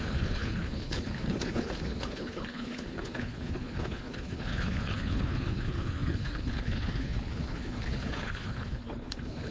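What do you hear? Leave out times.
Wind buffeting the microphone of a mountain bike riding down a flow trail: a rumbling rush that swells and fades with speed, with frequent sharp knocks and rattles from the bike over the trail surface.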